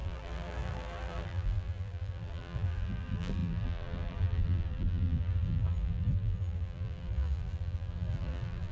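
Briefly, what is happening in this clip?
Motor scooter on the move, its engine and road noise under a heavy, uneven wind rumble on the camera's microphone.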